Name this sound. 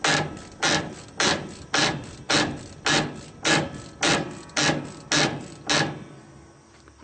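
slack adjuster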